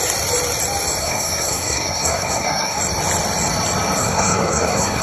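Night chorus of crickets and other insects: a steady high-pitched trilling over a low background hiss. It cuts off abruptly near the end.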